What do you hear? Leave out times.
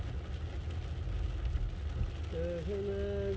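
Heavy rain on a car's windscreen and roof, heard from inside the cabin over the steady low rumble of the car driving on wet road.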